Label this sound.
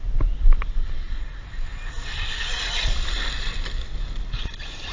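RC truck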